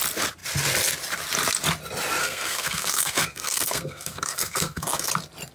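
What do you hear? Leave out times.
Hands squishing a mass of clear, wet slime, giving scattered sharp pops and clicks over a low hum.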